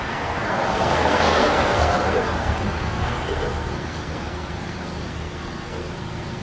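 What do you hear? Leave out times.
Steady low workshop background hum.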